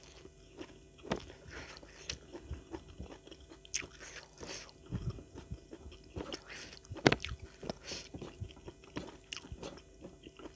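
Close-up eating sounds: a person biting and chewing a mouthful of rice with sambal and raw vegetables, with scattered crunches and wet mouth clicks, the sharpest crunch about seven and a half seconds in.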